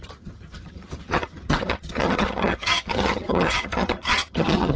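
Plastic kitchen tools scraping and knocking against a wooden drawer bottom as they are picked out by hand and set on a stone countertop: irregular short clatters and rubs, starting about one and a half seconds in.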